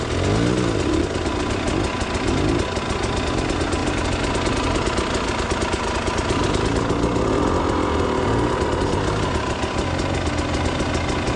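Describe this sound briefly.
KTM 300 EXC TBI's single-cylinder two-stroke engine running and being revved up and down over and over, its pitch rising and falling.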